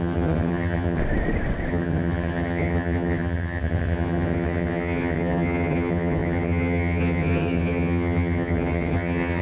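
Wind buffeting the microphone over a Honda Navi scooter's small single-cylinder engine running steadily at cruising speed, with a high whine that wavers slightly in pitch.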